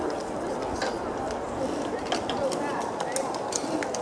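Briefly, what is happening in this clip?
Distant, indistinct voices with scattered light clicks.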